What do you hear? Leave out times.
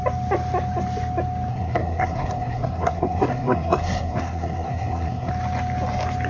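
A litter of young Coton de Tulear puppies crying with short, high, falling squeaks.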